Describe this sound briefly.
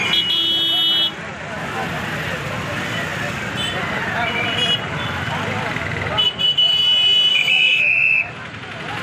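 Busy street traffic with vehicle horns tooting briefly again and again, over a crowd of voices talking.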